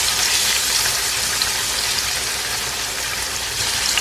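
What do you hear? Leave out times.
Whole snapper deep-frying in a pan of hot oil, a steady dense sizzle and bubbling; the oil has been dusted with wheat flour to keep it from spattering.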